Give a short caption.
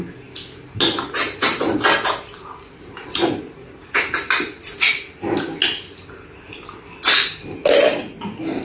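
Close-miked eating sounds: wet chewing and lip smacking in quick irregular bursts, with short pauses between mouthfuls.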